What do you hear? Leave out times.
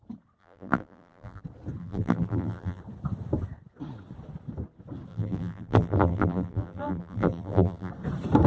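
Irregular sharp knocks and thuds on a small fibreglass fishing boat while the crew work over the gunwale, with a low irregular rumble between them.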